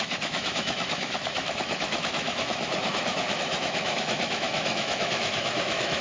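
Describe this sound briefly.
Kaman K-MAX K-1200 helicopter's turboshaft engine spooling up.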